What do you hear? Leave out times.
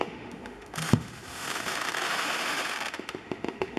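A rapid volley of aerial fireworks (a barrage of shells fired one after another). Sharp bangs are mixed with long stretches of dense crackling.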